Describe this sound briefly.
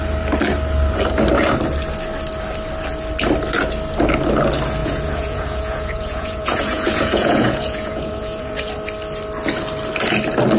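Toy play-sink running: a small pump hums steadily while water trickles from its little tap. Plastic toy plates and cups clack and knock against each other and the sink now and then.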